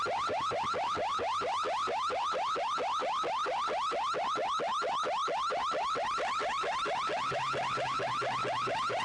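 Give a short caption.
A stack of horn loudspeakers blaring a siren-like warble at full volume.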